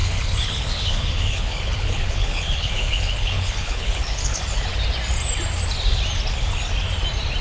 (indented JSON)
{
  "title": "Thielenbruch, Köln, Deutschland - evening forest ambience",
  "date": "2019-03-21 18:35:00",
  "description": "Thielenbruch forest, confluence of two creeks (Strunde, Umbach) evening ambience in early spring\n(Sony PCM D50, DPA 4060)",
  "latitude": "50.97",
  "longitude": "7.09",
  "altitude": "85",
  "timezone": "Europe/Berlin"
}